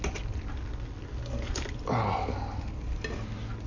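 Metal tongs clicking against a pressure cooker's pot and squelching through cooked pork and sauerkraut in their juice as the meat is lifted out. A few sharp clicks, with a brief louder wet noise about halfway.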